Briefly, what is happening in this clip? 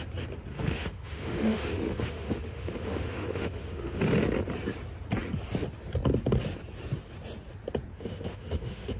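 Fabric seat cover rustling and scraping in irregular strokes as it is pulled and worked down over a truck's rear seat back, a tight fit.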